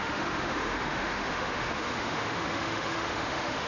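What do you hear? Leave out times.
Road traffic: cars and vans driving past and over the level crossing one after another.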